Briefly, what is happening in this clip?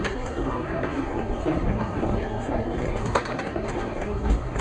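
Candlepin bowling alley ambience: a low murmur of spectators' talk.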